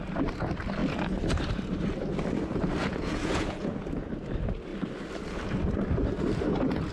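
Electric mountain bike ridden over a rough trail: tyres crunching over dirt and rocks, with irregular clicks and knocks from the frame and chain rattling, and wind buffeting the microphone.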